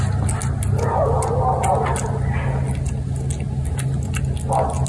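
A cat chewing wet food off a china plate: faint, irregular clicking chews and smacks, over a low steady hum.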